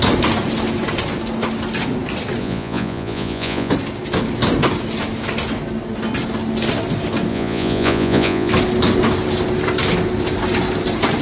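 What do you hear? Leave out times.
Automatic plastic coat hanger production line running: a constant rapid clatter of parts and machine clicks over a steady hum.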